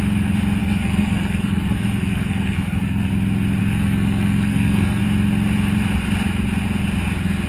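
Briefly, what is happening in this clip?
Buell XB12S's air-cooled V-twin engine running at road speed, with wind and road noise.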